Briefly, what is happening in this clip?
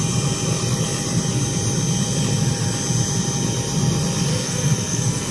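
A light helicopter running on the ground: a steady engine and rotor noise with a constant high whine, unchanging throughout.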